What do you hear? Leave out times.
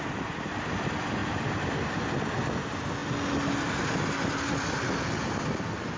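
Steady road traffic noise: car engines and tyres running close by on a busy road.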